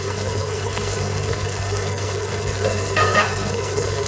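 Goat tripe curry cooking in a metal pot on the stove, a steady sizzle, with two short clinks about three seconds in.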